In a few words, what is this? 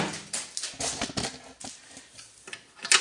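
tool chest lid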